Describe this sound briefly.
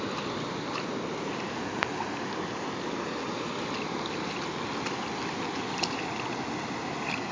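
Steady rushing of river water.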